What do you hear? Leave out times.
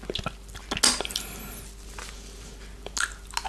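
Close-miked chewing with irregular sharp crunches of candy-coated Smarties and cupcake topping, with wet mouth clicks.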